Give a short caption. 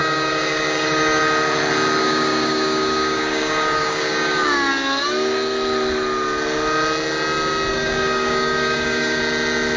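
Nitro-powered RC helicopter with an O.S. glow engine flying overhead: a steady, high-pitched whine of engine and rotors. The pitch drops briefly and recovers a few times as it manoeuvres.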